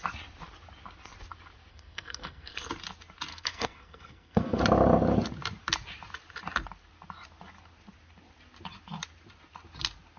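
Cat eating from a plastic bowl: a steady run of small wet clicks and smacks of chewing. About four and a half seconds in, a louder sound lasts about a second.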